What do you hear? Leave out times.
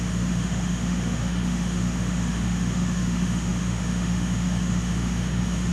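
Room tone: a steady low hum with a faint hiss, unchanging throughout, with no other sound.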